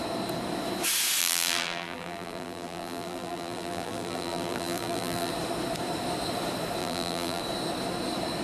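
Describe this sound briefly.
Vintage New York City subway train of D-Type and Arnine cars.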